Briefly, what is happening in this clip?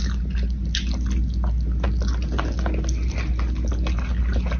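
A person chewing and biting into a chicken wing close to the microphone: faint, irregular little clicks of chewing over a low steady hum.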